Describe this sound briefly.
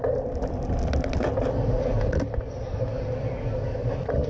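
Riding noise picked up by a camera mounted on a moving bicycle: a steady rumble of tyres on the road and vibration, with frequent small clicks and rattles from bumps.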